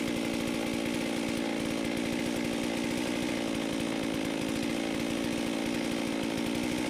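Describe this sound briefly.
Holzfforma G388 two-stroke chainsaw cutting through a log, its engine speed rising and falling under load.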